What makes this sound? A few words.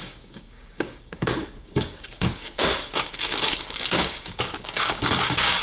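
car chime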